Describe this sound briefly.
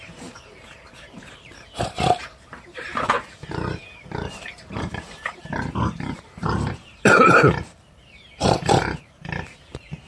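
Domestic pig grunting in many short, irregular grunts.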